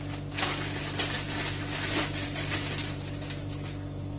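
Thin plastic bag crinkling and rustling as a case is pulled out of it by hand. The crinkling is busiest in the first two seconds or so and thins out near the end.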